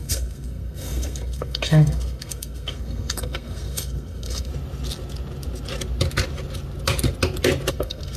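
Stacks of cardstock cards being handled and set down on a glass desktop: scattered light clicks and taps, with a run of sharper taps near the end as the stack is squared up.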